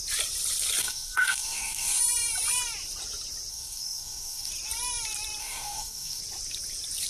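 A goat bleating twice, two long wavering calls a couple of seconds apart, with a sharp knock just before the first.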